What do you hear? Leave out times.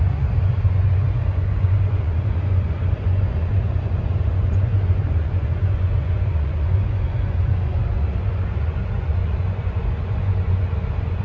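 Steady in-flight cabin noise of an Airbus A321neo: an even rush of airflow and engine rumble, with a few light clicks in the first part.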